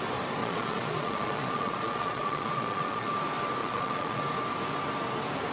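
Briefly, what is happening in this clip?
Wheat flour milling plant running: the roller mills with their belt drives and motors, and the pneumatic conveying with its cyclones, make a loud, steady machine noise with a constant high whine.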